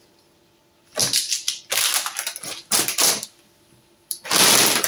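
Plastic shopping bag rustling and crinkling as a hand rummages in it. A few short crinkles come first, then steady rustling from about four seconds in.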